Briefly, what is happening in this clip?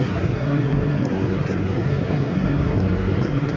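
Steady low engine drone running evenly, with a few faint clicks.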